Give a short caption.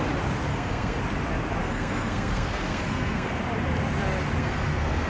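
Busy street traffic: a queue of cars idling and creeping forward, a steady rumble of engines and tyres.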